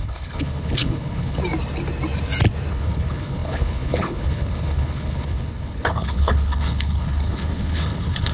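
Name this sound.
power tool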